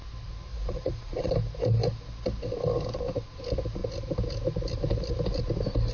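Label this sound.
ratchet wrench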